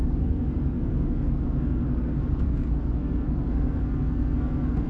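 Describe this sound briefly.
Steady engine and road rumble heard inside a moving truck's cab, with a constant low hum under it.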